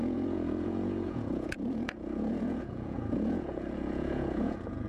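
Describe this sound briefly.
Dirt bike engine running under the rider's changing throttle, its pitch rising and falling as it climbs and drops through the revs on a dirt trail.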